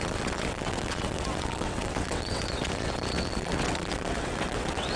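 Boxing arena crowd between rounds: a steady crackly din with several sharp whistles that rise and hold, near the start, in the middle and near the end.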